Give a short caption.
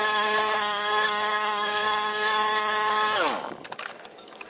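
Walk-behind petrol lawn mower running at a steady pitch while cutting grass.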